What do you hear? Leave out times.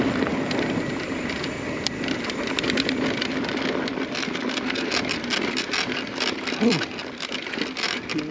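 Mountain bike rolling fast over loose gravel and dirt, making a steady rush of tyre noise, with the bike rattling over rough ground.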